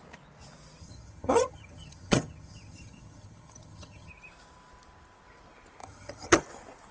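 A pickup truck's door shutting with a thud about two and a half seconds in, just after a brief squeak, then a sharp clack near the end, the loudest sound.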